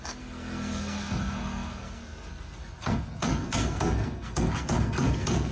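A claw hammer nailing a board panel onto a wall: about ten quick strikes, roughly three a second, beginning a little over two and a half seconds in. Before the strikes, a low hum swells and fades.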